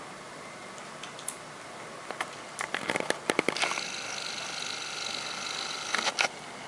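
Handling noise: a quick run of sharp clicks and rustles as hands take hold of a leveret on a towel, then a steady high whine for about two and a half seconds, which ends with two sharp clicks.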